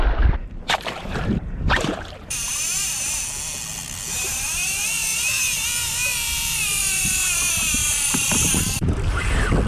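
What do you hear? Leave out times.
Wind buffeting the microphone and water noise.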